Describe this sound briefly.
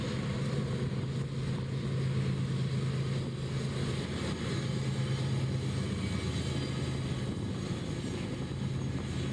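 Several Union Pacific diesel-electric locomotives working hard under heavy load as they pull a stack train up a steep grade: a steady engine drone with a strong low hum.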